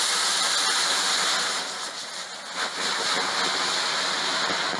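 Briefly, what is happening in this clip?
Girandola firework.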